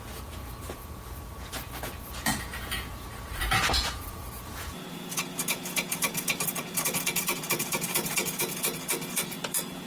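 Metal knocks, then a fast run of sharp clicks, about five a second, growing louder for several seconds, from work at an engine hoist lifting a Subaru EJ25 boxer engine out of the car.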